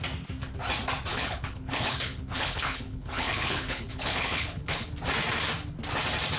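Airsoft Steyr AUG rifle firing in repeated short bursts of rapid shots, a clattering rattle.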